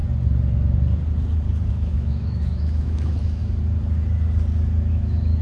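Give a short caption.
Steady low hum of a running motor.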